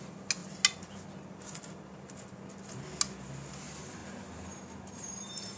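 A serving spoon clicking against clear topping bowls while banana slices are spooned out: three light clicks, two close together about half a second in and one more a few seconds later, over a steady low hum.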